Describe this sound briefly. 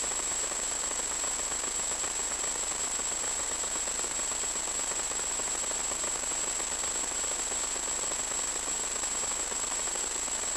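Steady hiss of static from the 1.2 GHz analog video link's audio channel, with a constant thin high-pitched whine on top. It stays unchanged in level while the throttle drops.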